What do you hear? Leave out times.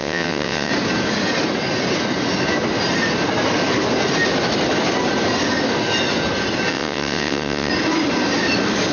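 Intermodal freight cars of a BNSF train rolling steadily past: a loud, continuous rumble and rattle of steel wheels on rail, with the clicking of wheels over rail joints and a thin steady high tone above it.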